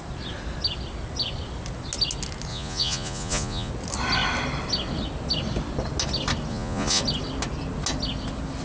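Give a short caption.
Sharp plastic clicks and taps at irregular intervals, about ten over the stretch, as the twist-lock fasteners are pushed into a car's underbody splash shield and turned with a screwdriver.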